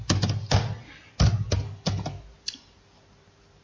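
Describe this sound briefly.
Typing on a computer keyboard.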